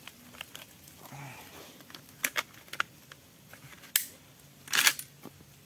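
Metallic clicks of .410 shotgun shells being loaded one after another into a Saiga-410 magazine, with a louder clack just after four and a half seconds in.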